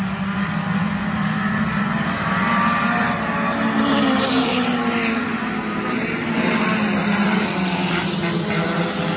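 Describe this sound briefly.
Several sport compact race cars' four-cylinder engines running hard together as a pack. Their pitches rise and fall as the cars accelerate and back off.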